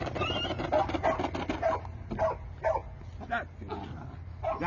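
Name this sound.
puppy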